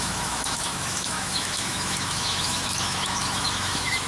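Cat licking and smacking its mouth after eating: faint, short wet clicks scattered over a steady low hum.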